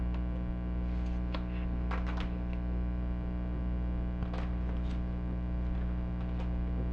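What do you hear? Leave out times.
Steady electrical mains hum, with faint scattered crinkles and rustles of plastic binder sleeve pages being turned by hand.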